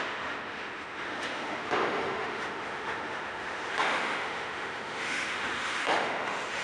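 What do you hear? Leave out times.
Ice hockey skates scraping and carving on the ice, with several sharp clacks of sticks and puck.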